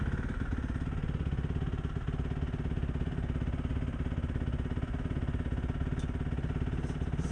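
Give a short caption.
Motocross bike engine idling steadily, with light clicks now and then.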